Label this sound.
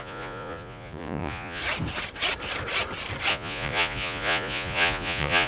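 hand saw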